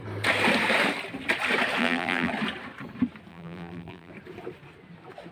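Cows eating wet feed from a trough: wet slurping and splashing for about two seconds, then quieter.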